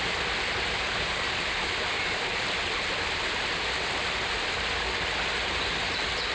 Haarzopf, Essen, Deutschland - essen, rumbachtal, rumbach
Im Landschaftsschutzgebiet Rumbachtal. Der Klang des Rumbachs an einer kleinen Brücke.
In the nature protection zone Rumbachtal. The sound of the smalll stream Rumbach at a small bridge.
Projekt - Stadtklang//: Hörorte - topographic field recordings and social ambiences
Essen, Germany, 4 June 2014